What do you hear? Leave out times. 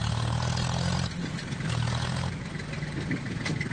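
Powertrac Euro 50 tractor's diesel engine running hard under load as it hauls a loaded trolley through deep sand.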